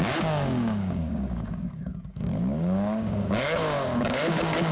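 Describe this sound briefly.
Triumph Rocket 3's 2,458 cc inline-three, at a standstill, revved up and down in repeated blips through a BugBike aftermarket exhaust.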